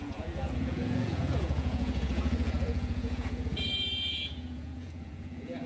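A motor vehicle engine running close by, a low rapid pulsing that swells to its loudest through the middle and fades off after it. A short high-pitched tone sounds briefly just past the middle.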